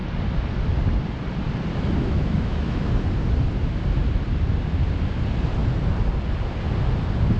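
Ocean surf breaking on the beach, heard as a steady rushing noise, mixed with wind buffeting the microphone in an uneven low rumble.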